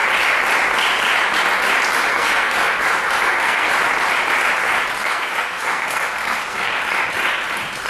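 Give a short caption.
Concert audience applauding steadily after a live chamber performance.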